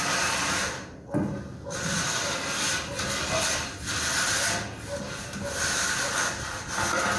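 Metal screed straightedge dragged back and forth over wet cement subfloor mortar, a gritty scraping in repeated strokes as the fresh screed is levelled.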